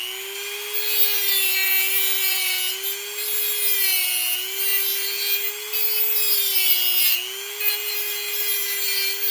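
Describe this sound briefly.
Dremel rotary tool with a small cut-off wheel: the motor whines.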